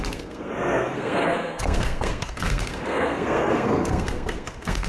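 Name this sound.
sound effects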